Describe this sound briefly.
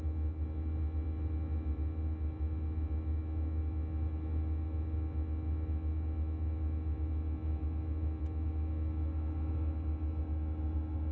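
Inside the cabin of a Boeing 737-800 climbing after takeoff: a loud, steady low drone from its CFM56-7B turbofan engines, with a constant hum of several steady tones over it.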